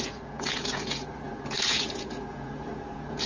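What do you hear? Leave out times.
Fork pressing into crisp walnut baklava.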